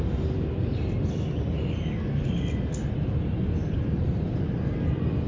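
Rabbits nibbling and chewing fresh green leaves, with soft faint crunches and clicks, over a steady low outdoor rumble and a few faint bird chirps.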